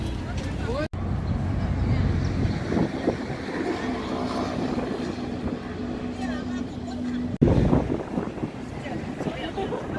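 Outdoor city ambience: indistinct chatter of passers-by over a steady rumble of traffic, with a steady hum for a few seconds in the middle. The sound cuts off abruptly twice, about a second in and near the end, as one clip gives way to the next.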